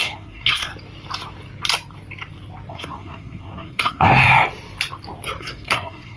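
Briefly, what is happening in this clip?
Close-up mouth sounds of a person eating spicy snails: wet chewing, smacking and sucking in short irregular clicks.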